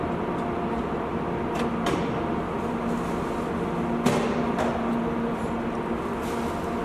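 Steady hum with a few fixed tones, broken by several clicks and knocks of a car door and a person climbing out of the car; the loudest knock comes about four seconds in.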